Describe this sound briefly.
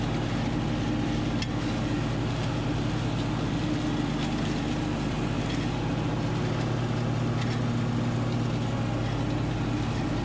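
Husqvarna Rider front-deck riding mower's engine running steadily under load while the deck cuts through tall rough grass and weeds.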